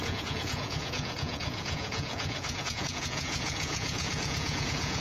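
Boat engine running steadily with a fast, even beat, over the rush of river water past the hull.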